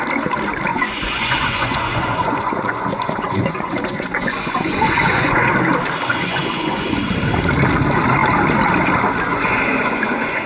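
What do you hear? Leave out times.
Scuba diver breathing through a regulator underwater, heard through the camera's waterproof housing.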